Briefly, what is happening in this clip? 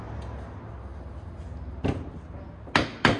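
A single knock.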